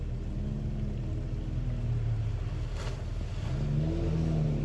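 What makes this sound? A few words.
car engine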